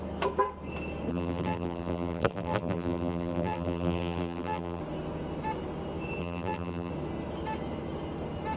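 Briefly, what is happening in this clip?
Car engine and road noise heard from inside the cabin as the car drives through a cone course.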